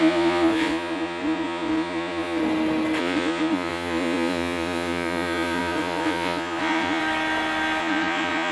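Electric hammer mill running at speed, a steady hum with a whine from its motor and spinning blades as it shreds apples fed through the hopper.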